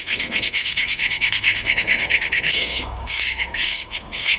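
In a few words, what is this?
sharpening stone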